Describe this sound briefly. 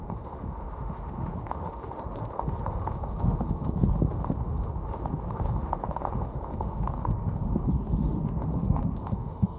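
Bicycle tyres crunching and rattling over a gravel road, mixed with wind rumbling on a helmet-mounted camera's microphone.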